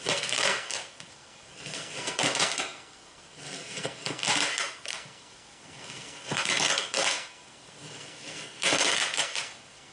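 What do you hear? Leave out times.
Crunchy kinetic sand being sliced with a plastic knife.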